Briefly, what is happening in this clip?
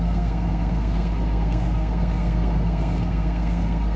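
Excavator's diesel engine idling steadily, a constant low hum with no change in speed.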